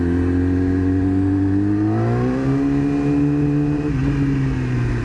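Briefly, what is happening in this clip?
Yamaha R6 inline-four sport-bike engine running under way at low speed, its revs repeatedly rising and falling with the throttle and gear changes.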